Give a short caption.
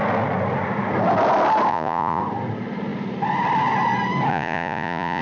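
Car chase: large sedans' engines revving hard and tyres squealing and skidding through turns.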